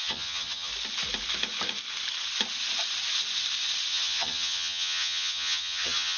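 Pork mince frying in a pan with a steady sizzle, while a wooden spatula chops and stirs it with repeated knocks and scrapes against the pan. The knocks come several a second at first, then less often.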